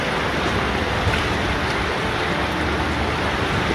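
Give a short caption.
Steady rushing of a fast river's current, with water sloshing in a plastic gold pan being swirled at the river's edge and a few light clicks.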